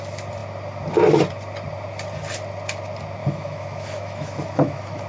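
Trading cards and a rigid plastic card holder being handled on a table: a short rustle about a second in, then a few faint light clicks, over a steady low hum.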